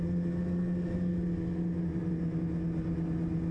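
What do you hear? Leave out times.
Ski-Doo E-TEC two-stroke snowmobile engine running under way, heard from the rider's seat.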